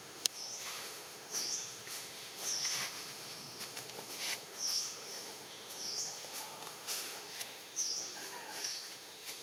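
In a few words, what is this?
bird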